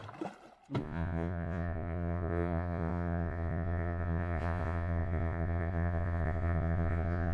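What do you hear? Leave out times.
A few short knocks.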